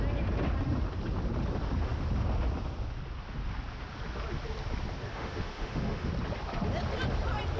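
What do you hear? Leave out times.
Log-flume boat travelling along its water channel: rushing, splashing flume water and wind buffeting the microphone.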